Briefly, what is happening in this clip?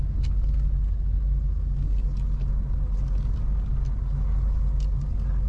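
Steady low rumble of a car on the move, engine and road noise as heard from inside, with a few faint clicks.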